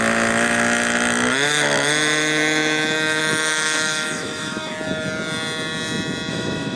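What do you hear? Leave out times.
The 10 cc petrol engine of a radio-controlled model Beagle B121 runs up for take-off.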